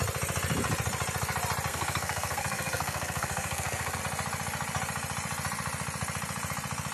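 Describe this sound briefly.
Walk-behind rotovator's engine running with a rapid knocking beat as its tines till the soil, growing fainter as the machine moves away.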